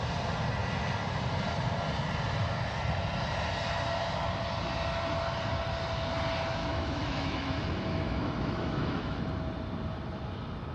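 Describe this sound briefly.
Jet airliner engines.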